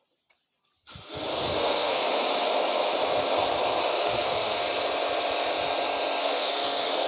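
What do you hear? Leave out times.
Pressure washer spraying a high-pressure jet of water onto the dirty coil and casing of a split air-conditioner indoor unit, a loud, steady hiss.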